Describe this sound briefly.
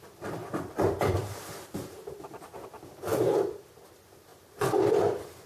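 Small knife blade slitting and scraping packing tape on a cardboard shipping box.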